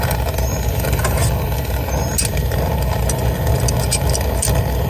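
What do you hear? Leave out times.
Brazing torch being lit.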